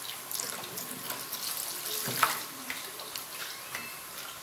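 Ethanol poured in a thin stream from a plastic measuring jug into a tub of liquid soap mixture, trickling and splashing while a wooden spoon stirs it slowly. A single sharp knock about two and a half seconds in.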